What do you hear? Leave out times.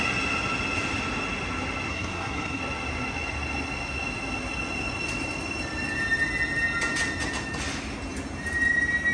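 Great Northern electric multiple unit running into the platform and slowing. High whining tones ride over the rumble of the wheels and fall slowly in pitch.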